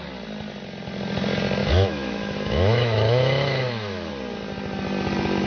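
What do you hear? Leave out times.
Stihl MS 462 chainsaw at high revs rip-cutting lengthwise through a squared log.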